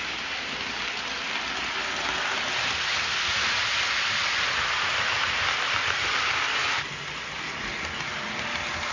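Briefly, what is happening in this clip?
HO scale model diesel locomotive running on its track, a steady whirring, hissing mix of motor and wheel noise that shifts in tone at each cut.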